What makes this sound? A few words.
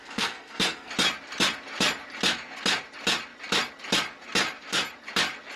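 power hammer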